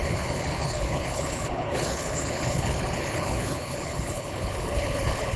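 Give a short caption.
Wood lathe running while a turning tool cuts into a spinning wood blank: a steady scraping hiss as shavings peel off, with the lathe's motor hum underneath.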